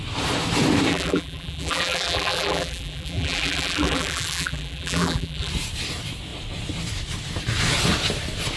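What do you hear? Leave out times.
A grey fabric bag rustling and crinkling in irregular bursts as hands lift it and rummage inside.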